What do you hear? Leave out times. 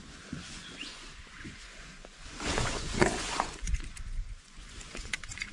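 Small clicks and knocks of fishing tackle being handled in a kayak while a lure is changed, with birds calling in the background.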